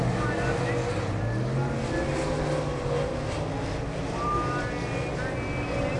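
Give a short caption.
A pack of dirt late model race cars' V8 engines at racing speed, their notes rising and falling again and again as the cars accelerate down the straights and lift for the turns.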